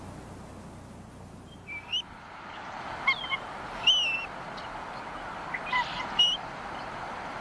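Bald eagles calling: about six short, high chirps, some sliding down in pitch, spread irregularly after the first two seconds, over a steady background hiss.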